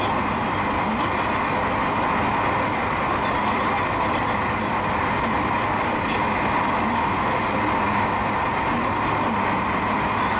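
Steady running noise of a JR West 221 series electric train heard from the cab as it travels at speed between stations: wheels on rail and running gear, level and unchanging throughout.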